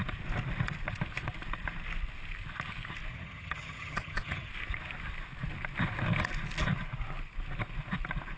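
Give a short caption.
Mountain bike ridden fast over a dirt trail: a steady rumble of tyres and wind on the microphone, broken by frequent sharp rattles and knocks from the bike jolting over bumps.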